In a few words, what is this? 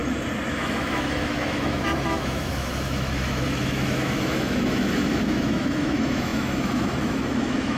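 track machine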